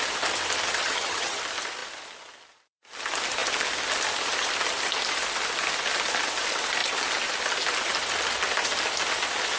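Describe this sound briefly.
Recorded rain falling steadily, an even hiss with scattered sharp drop ticks.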